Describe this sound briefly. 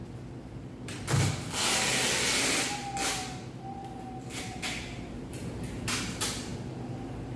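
Tape being pulled off the roll in several long rasping strips, being stretched across window glass.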